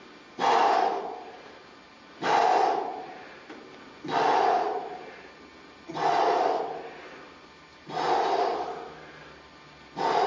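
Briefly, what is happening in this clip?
A man breathing out hard, almost grunting, with each pull of a heavy one-arm dumbbell row.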